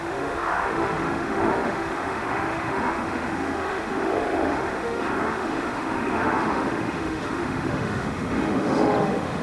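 A steady engine drone with a low hum, building just after the start, with a rushing noise that swells and fades every second or two.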